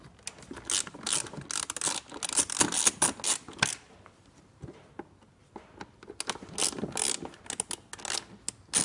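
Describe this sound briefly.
Hand ratchet clicking in quick runs as the screws holding the plastic air filter housing cover are backed out. There are two spells of clicking, with short pauses between turns.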